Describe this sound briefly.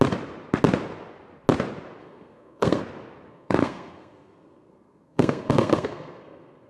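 Funke 'Blaublink Brokat' 16-shot 30 mm brocade firework cake firing.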